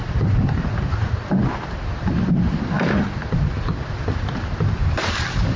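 Wind buffeting the microphone in a steady low rumble, with nipa palm fronds being cut and rustling: two brief crisp swishes, about three and five seconds in.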